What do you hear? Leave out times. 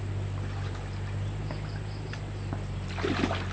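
Water trickling and splashing, with a few louder splashes, over the low steady hum of a motor.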